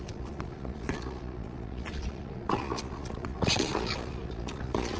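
Tennis rally on a hard court: a tennis ball being struck by rackets and bouncing, four sharp pops about a second apart. The loudest is a forehand hit close by, about three and a half seconds in.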